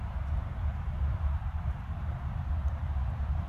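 Arriva Stadler passenger train approaching on the track, heard as a steady low rumble.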